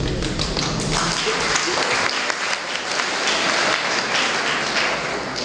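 Audience applause, many hands clapping, dying down near the end.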